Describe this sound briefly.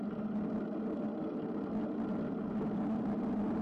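Steady, loud rolling noise of a bicycle ride, with a few sharp clicks and knocks scattered through it.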